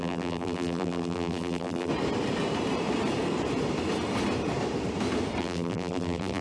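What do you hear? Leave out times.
Freight train hauled by an EF510 electric locomotive passing through at speed.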